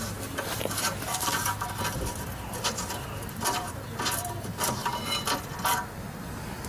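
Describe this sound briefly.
Steel rear brake hardware clinking and rattling as the caliper bracket and pads are worked loose by hand and with a pry tool.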